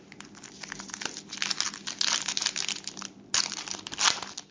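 Foil trading-card pack wrapper crinkling in bursts as it is handled and worked open by hand, busiest in the second half.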